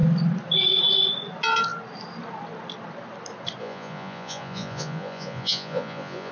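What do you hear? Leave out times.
Fingers and bangles clicking and scraping against steel plates while rice is mixed and eaten by hand.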